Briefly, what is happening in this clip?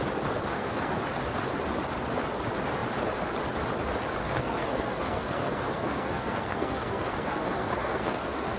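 Steady rush of a river's flowing water, an even unbroken wash of sound.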